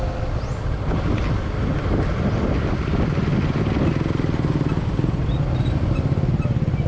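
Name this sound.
motorcycle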